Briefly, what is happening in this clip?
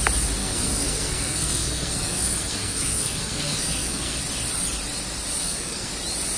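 Insects droning high and steady in even pulses, over the faint low rumble of a distant approaching passenger train.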